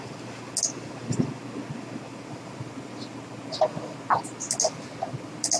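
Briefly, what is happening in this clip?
Computer mouse clicking: a couple of dozen faint, irregular clicks.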